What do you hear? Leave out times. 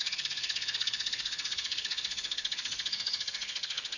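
Several wild birds chirping and calling.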